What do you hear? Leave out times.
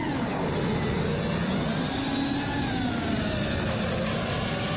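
Brushless motors of a 5-inch FPV racing quadcopter (T-Motor F40 Pro II 2306 2400kv on 5S, Gemfan 5152 props) whining in flight, their several pitches sliding up and down together as the throttle changes, over a rush of wind noise.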